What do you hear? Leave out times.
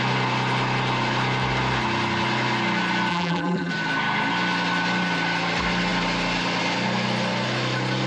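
BMW F80 M3's S55 twin-turbo inline-six cold-starting on its stock engine tune and settling into a steady fast idle, heard from inside the cabin. The exhaust is still modified: M Performance exhaust with the secondary cats deleted and aftermarket downpipes.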